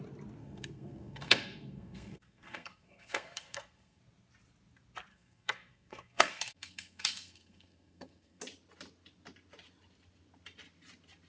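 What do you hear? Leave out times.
Scattered clicks and knocks of wooden jig parts and hardware being handled, as a folding wooden saw shelf is swung and set and a collapsible boom arm is moved.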